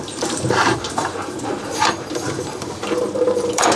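An aluminum water pump, its bolts still in it, knocking and clinking against the engine as it is worked out of a Ford 5.8 V8 by hand. There are a few light knocks, then a sharp metallic clink near the end.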